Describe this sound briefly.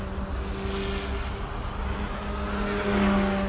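Small electric RC helicopter (OMPHOBBY M2) with direct-drive brushless main and tail motors humming steadily in flight.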